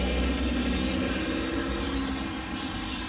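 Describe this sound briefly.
A large flock of birds calling loudly and constantly in the treetops, a dense chatter of many short calls.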